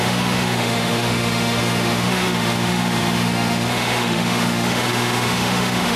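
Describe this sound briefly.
Engine of a Dingo mini tractor running steadily under load, with an even hum, while its front rotary tiller churns poultry litter on the floor.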